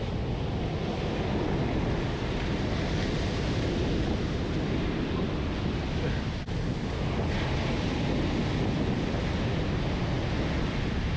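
Ocean surf breaking and washing in over the sand, with wind buffeting the microphone. It comes in suddenly at the start and holds steady and loud.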